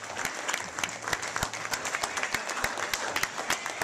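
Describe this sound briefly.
Audience applauding at a curtain call.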